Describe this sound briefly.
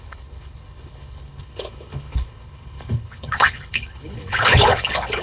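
Water splashing and sloshing in a boat's fish well as a hand reaches in and grabs a speckled trout. Faint drips and ticks come first.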